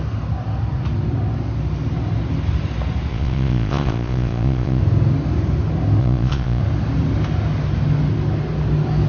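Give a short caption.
A steady low rumble runs throughout, with scattered sharp clicks and knocks.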